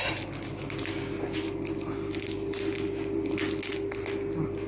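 Chihuahua gnawing and chewing a plush fabric toy: irregular crunching, crinkling bites. A steady hum starts within the first second and runs underneath.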